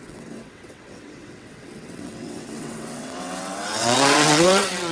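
Freestyle motocross bike's engine, faint at first, then growing much louder and rising in pitch as it revs up over the last couple of seconds, with the revs rising and dipping near the end.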